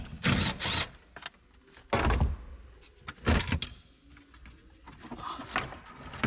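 Hard plastic battery cover and tools being handled in a car's spare-wheel well: several separate clunks and rattles with short quiet gaps between them.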